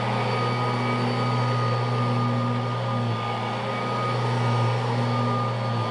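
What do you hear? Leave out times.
Kirby Legend II upright vacuum cleaner running on carpet with a newly fitted drive belt: a steady motor hum with a thin whine above it, running reasonably well.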